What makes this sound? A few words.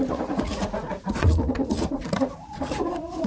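rooster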